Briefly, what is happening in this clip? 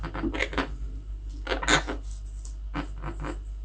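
Quaker parrots (monk parakeets) giving short, scattered harsh calls and chatters, mixed with beak clicks and nibbling at an apple slice.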